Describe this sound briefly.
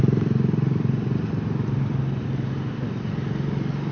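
Street traffic.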